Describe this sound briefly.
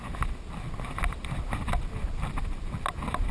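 Handling noise from a GoPro strapped to a walking Doberman's back: irregular sharp clicks and knocks over a low rumble as the harness and camera shift with each step on rock.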